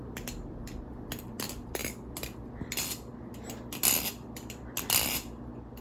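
Balisong (butterfly knife) with mokume handles and Damascus barrels being flipped: the metal handles swing and clack against each other and the blade in a run of irregular sharp metallic clicks, louder and fuller from about two and a half seconds in.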